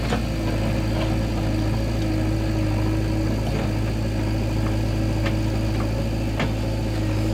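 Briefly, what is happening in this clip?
JCB 3DX backhoe loader's diesel engine running steadily as the backhoe arm digs and dumps soil into a tractor trolley, with scattered knocks and clunks from the bucket and the falling soil.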